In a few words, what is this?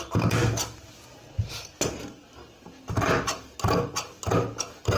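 scissors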